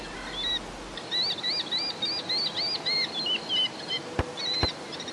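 Small birds chirping, a quick run of repeated high chirps through the middle, followed by two short clicks near the end.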